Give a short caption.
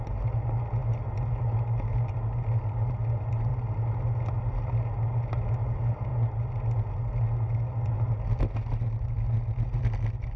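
Steady low rumble of wind and road vibration picked up by a handlebar-mounted GoPro as a bicycle rolls along.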